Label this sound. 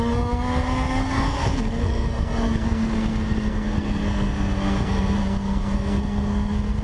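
motorcycle engine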